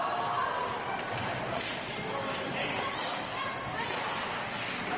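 Ringette game noise on an ice rink: a series of thumps and clatters from sticks, skates and the ring on the ice and boards, under distant voices of players and spectators.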